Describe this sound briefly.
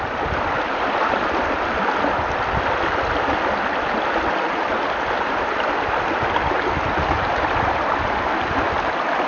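River water rushing over rocks and shallow riffles.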